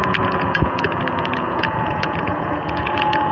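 Electric dirt bike coasting on wet pavement as it slows: a faint motor whine falling slowly in pitch over the steady hiss of tyres on water, with scattered light ticks throughout.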